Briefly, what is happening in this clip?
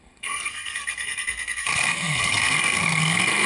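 Blown (supercharged) drag-hydro engine being started: a few clunks in the cockpit.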